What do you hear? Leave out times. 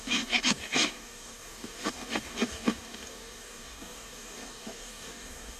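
Honeybees buzzing in a steady hum around an open hive.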